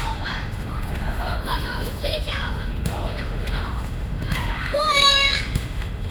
石雕公園, 板橋區, New Taipei City - Many elderly and children
Many elderly and children, in the Park